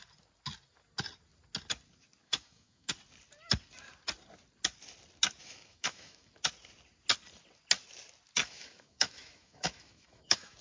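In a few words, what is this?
chopping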